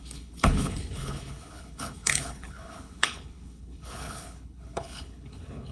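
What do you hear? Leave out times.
Fruit juice poured from a plastic gallon jug into a plastic cup.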